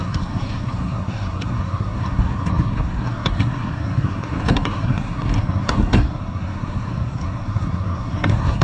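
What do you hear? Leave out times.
A Honda CR-V's plastic inner-fender splash shield being worked free: scattered clicks and knocks as its retaining clips are pried out.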